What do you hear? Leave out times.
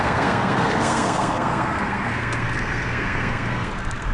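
Road traffic: several cars passing one after another, each pass swelling and fading.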